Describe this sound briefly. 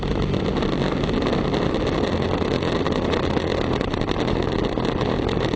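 Sport motorcycle engine running at a fairly steady pace, its pitch shifting only gently, under a heavy rush of wind noise on the camera microphone.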